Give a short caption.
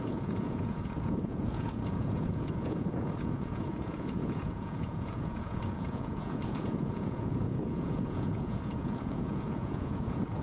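Wind buffeting the microphone of a handlebar-mounted GoPro Hero 2 on a moving bicycle.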